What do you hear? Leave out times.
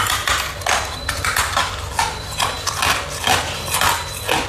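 Hard clear ice being bitten and chewed.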